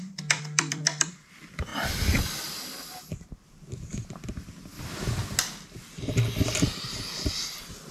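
Smartphone alarm ringtone, a rapid ticking rhythm over steady low notes, stops about a second in. Bedding rustles and a person breathes heavily as they stir in bed.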